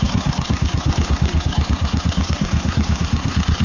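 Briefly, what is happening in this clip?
A 1952 John Deere 40-S tractor's two-cylinder engine idling steadily with an even firing beat.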